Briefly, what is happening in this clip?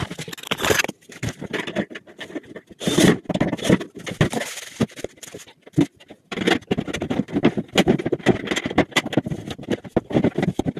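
Irregular knocks, clicks and scraping from hands working on a flat-pack wardrobe, its panels and fittings being handled during assembly. A few sharper knocks stand out.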